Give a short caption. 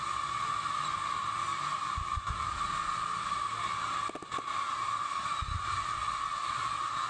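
Fireworks display: a continuous shrill whistling from many whistling fireworks going up together.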